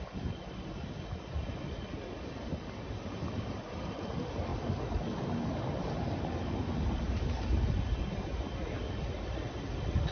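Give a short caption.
Outdoor city street ambience: a steady low rumble of traffic and street noise.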